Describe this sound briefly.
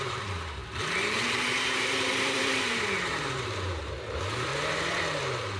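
Oster countertop blender on its liquefy setting, its motor switched on and off in pulses.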